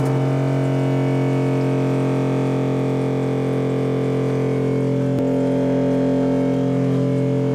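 Spectra Ventura 200T watermaker's 12-volt electric pump running with a loud, steady hum, with one brief click about five and a half seconds in.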